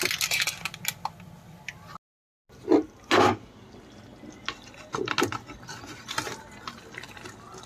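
Kitchen handling sounds in short edited snippets: rustling and clicking as a paper-wrapped block of butter is handled, then clinks and knocks of a plate and steel pots at a gas stove, the loudest a sharp clatter just before three and a half seconds in. Two brief dead-silent gaps from edit cuts break it up.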